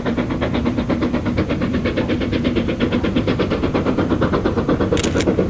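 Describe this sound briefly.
C2 class narrow-gauge steam locomotive working toward the listener, its exhaust beating in a steady rapid rhythm that grows gradually louder as it approaches.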